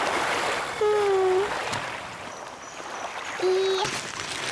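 A toddler's short wordless coos, two of them about two and a half seconds apart, each a held tone that dips slightly, over faint lapping water. A brief rustle of leaves comes near the end.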